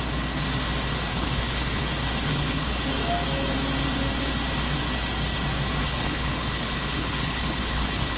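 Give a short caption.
CNC router milling ¾-inch dog holes in a plywood workbench top with a ½-inch bit, running under the steady rush of its vacuum hold-down pump and dust collection, with a thin steady high whine.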